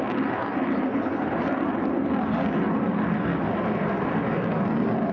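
Jet noise of a Grumman F-14 Tomcat flying past, a loud, steady rushing noise.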